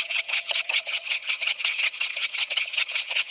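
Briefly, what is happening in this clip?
Breathing Mobile Washer, a plunger-style hand washer, pumped rapidly up and down in a bucket of diapers and rinse water.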